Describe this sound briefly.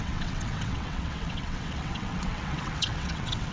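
Close-up chewing of French fries and a fried fish sandwich.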